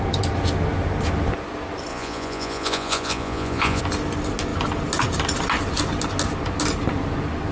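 A low hum that stops about one and a half seconds in, then a series of sharp plastic clicks and taps as a swivel USB flash drive is pushed into the USB socket of a TV controller board. The loudest click comes about five and a half seconds in.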